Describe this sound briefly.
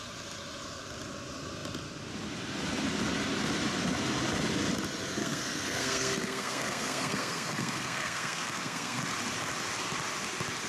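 N-gauge model trains, a TOMIX Odakyu 50000 series VSE and 4000 series, running on superelevated track: a steady crackling rattle of small wheels on the rails.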